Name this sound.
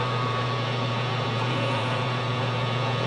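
lathe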